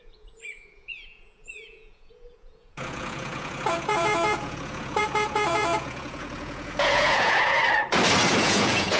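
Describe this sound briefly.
A run of vehicle sounds over birdsong.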